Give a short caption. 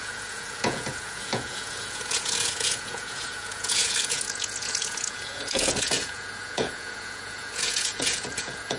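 Soaked basmati rice tipped and pushed by hand from a steel bowl into a steel pot of boiling water, splashing in several bursts, with a few sharp metal clinks, over the steady hiss of the boiling pot.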